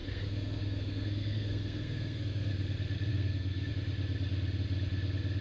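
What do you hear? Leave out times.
ATV engine running under way on a dirt trail, its pitch rising and falling as the throttle is opened and eased off.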